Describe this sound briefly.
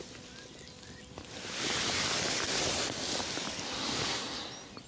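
Spells of rustling noise come and go, with a few sharp clicks.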